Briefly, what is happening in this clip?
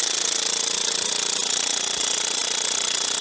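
Kress 20V brushless 3/4-inch cordless impact wrench driving a 200 mm coach bolt into a log.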